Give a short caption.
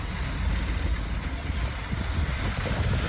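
Wind buffeting the phone's microphone as an irregular low rumble, over a steady hiss of outdoor noise on the wet street.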